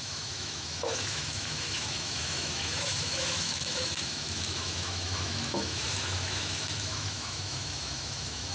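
Sliced onions sizzling in hot oil in a deep nonstick pan, stirred with a spatula that knocks against the pan a few times.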